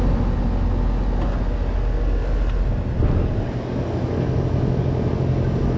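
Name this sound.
power tool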